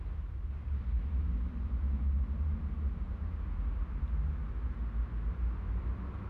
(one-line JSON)
{"title": "Rüttenscheid, Essen, Deutschland - essen, st.andreas church", "date": "2014-04-12 14:00:00", "description": "Im Kirchenraum der St. Andreas Kirche. Die Stille des Ortes im Hintergrund der Stadtambience.\nInside the St. Andreas Church. The silence of the space.\nProjekt - Stadtklang//: Hörorte - topographic field recordings and social ambiences", "latitude": "51.44", "longitude": "7.01", "altitude": "112", "timezone": "Europe/Berlin"}